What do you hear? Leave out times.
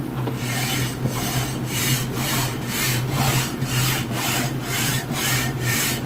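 Hands rubbing over a freshly applied BuildTak Vertex adhesive sheet on a 3D printer's bed, smoothing it down.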